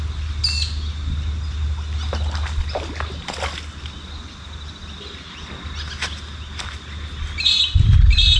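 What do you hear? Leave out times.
Outdoor riverbank sound.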